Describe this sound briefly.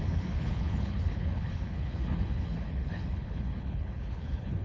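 A slow freight train's covered hopper cars rolling past: a heavy low rumble of steel wheels on rail, with scattered clicks and a few short high wheel squeals.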